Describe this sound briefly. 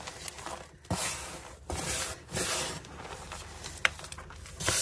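Hands rubbing, squeezing and sifting crushed gym chalk powder and crumbles.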